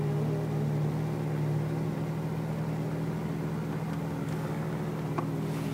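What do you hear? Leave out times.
Distant vehicle engine running steadily as a low hum.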